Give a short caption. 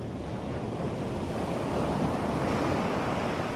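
Ocean surf.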